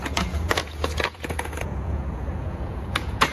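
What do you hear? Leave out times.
Skateboard wheels rolling on concrete with a steady low rumble, broken by many sharp clacks of the board popping and landing.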